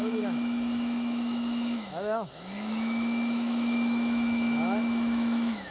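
Handheld 1000 W, 220 V electric blower-vacuum running at full speed in blow mode with a steady whine and rush of air. About two seconds in the motor is switched off and winds down, then spins back up to full speed, and it winds down again near the end.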